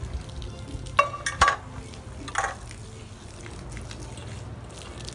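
Water from a hose splashing and hissing, with three sharp clanks of a metal bowl, one ringing briefly, between about one and two and a half seconds in.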